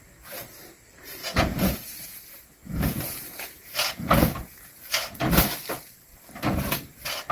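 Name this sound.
shovel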